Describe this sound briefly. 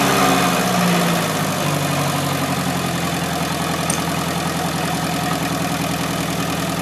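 Engine of a truck-mounted water-well drilling rig running steadily while the rig's mast is raised upright.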